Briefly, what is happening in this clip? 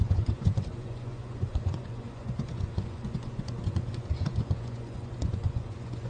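Typing on a computer keyboard: irregular keystrokes over a low steady hum.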